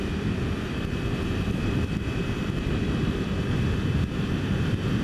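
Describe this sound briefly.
Honda CBR250R's single-cylinder engine pulling as the motorcycle speeds up.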